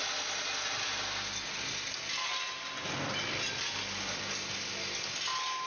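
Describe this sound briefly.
Vibratory bowl feeders running, the bolts and rubber O-rings in their bowls rattling and chattering continuously over a steady low hum.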